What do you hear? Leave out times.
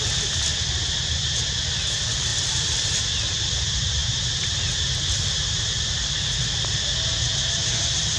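Steady, unbroken high-pitched insect chorus buzzing in the trees, with a low rumble underneath.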